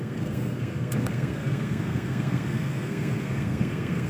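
Steady low rumble of a car moving slowly on a wet road, engine and tyre noise heard from inside the cabin, with a couple of faint ticks about a second in.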